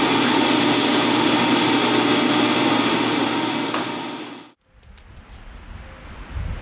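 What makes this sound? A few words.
metal shaper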